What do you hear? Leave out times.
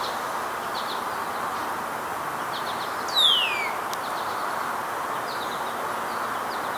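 Northern cardinal singing: loud down-slurred whistles, usually two at a time, several of them running into a fast, even trill of short repeated notes.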